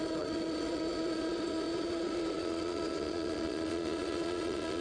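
Electric flour-mill grinder (aata chakki) running steadily at full speed while grinding maize into fine flour: a constant hum with a rushing noise, no change in pitch.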